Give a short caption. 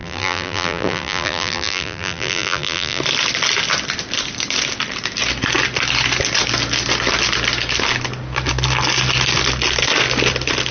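Foil wrapper of a Topps Match Attax trading-card pack crinkling as it is handled and torn open by hand.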